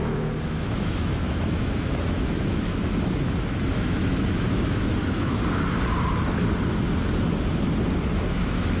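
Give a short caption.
Briggs & Stratton LO206 four-stroke single-cylinder kart engine running at speed, heard from on board the kart, with wind noise over the microphone.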